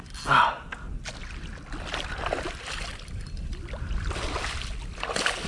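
A hooked redfish thrashing and splashing at the water's surface close beside a kayak, in irregular bursts, over a steady rumble of wind on the microphone.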